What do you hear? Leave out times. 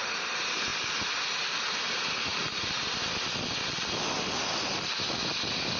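Oxy-fuel gas cutting torch hissing steadily as its jet cuts through an iron ingot.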